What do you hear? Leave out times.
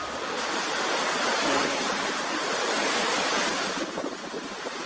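Niagara Falls pouring over its rocky brink.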